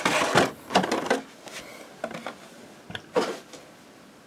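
Clear plastic blister packaging being handled: rustling and light plastic clicks, busiest in the first second, with one more brief rustle a little after three seconds.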